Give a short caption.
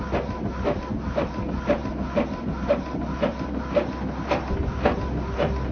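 Epson EcoTank ET-2860 inkjet printer printing a page.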